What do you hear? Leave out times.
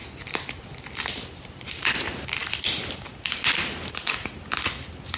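Plastic slime containers being handled and opened, and slime squeezed and pulled out onto the tray, with irregular sharp clicks and crackles and a few louder snaps.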